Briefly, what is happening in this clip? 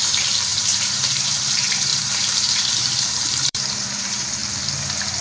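Chopped onions sizzling steadily in hot oil in a kadhai.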